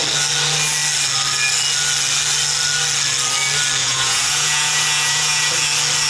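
Angle grinder with a flap disc grinding paint off a steel truck frame cross member, running steadily under load, with a constant motor hum beneath the grinding noise. It stops near the end.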